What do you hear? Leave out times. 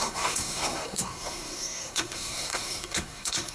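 Scattered metal clicks and knocks as a GRAND chainsaw attachment is fitted and its nut tightened on an angle grinder.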